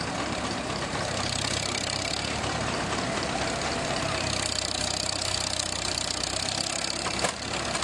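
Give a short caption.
Antique John Deere two-cylinder tractor engine running with a strong, even pulsing exhaust beat as the tractor drives past.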